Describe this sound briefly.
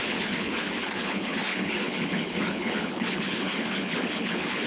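A folded paper shop towel rubbing and scrubbing around the inside of a hot Lodge cast iron skillet, a continuous scratchy swishing made of quick repeated strokes as seasoning oil is spread thin. A few light knocks come in between.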